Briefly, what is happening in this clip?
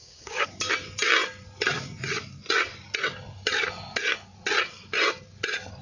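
A metal ladle stirs fried egg pieces through thick, boiling pickle masala in a wide metal uruli.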